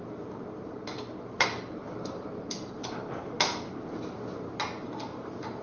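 Scattered sharp metal clicks and taps of a T-handle hex driver and hex key working the bolts of a steel diff cover, as the bolts are run in and snugged by hand. Two louder clicks come about one and a half and three and a half seconds in.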